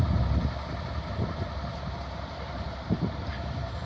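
Small diesel shunting locomotive's engine running as it moves off along the track, fading over the first second as it draws away. A couple of short knocks sound about three seconds in.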